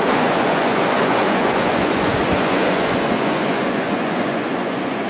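Blizzard wind blowing steadily, a continuous rush with wind buffeting the microphone, easing slightly toward the end.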